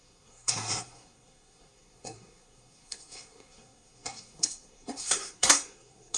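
Steel plate and a metal utensil clanking and scraping against a steel kadai as marinated raw chicken is tipped and scraped into it. The sharp metal knocks are spaced out at first and come close together in the last two seconds or so.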